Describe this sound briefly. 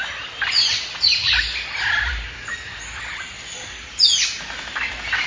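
A chorus of birds chirping and calling over one another, with rapid high chirps, many of them sweeping downward, and a few short held whistles.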